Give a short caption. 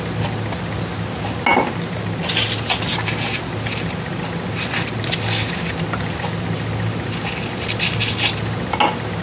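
Hand craft work with Mod Podge and torn paper: faint brushing and paper rustle, broken by a handful of sharp taps of hard objects on the work surface.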